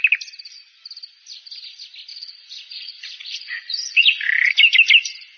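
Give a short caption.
Common nightingale singing.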